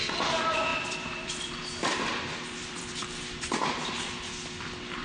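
Tennis ball being hit back and forth in a rally: sharp racquet strikes come about every second and a half, with lighter ball bounces and knocks between them.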